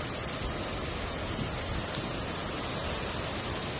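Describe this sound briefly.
Heavy typhoon downpour: rain pouring steadily, with low rumbling underneath.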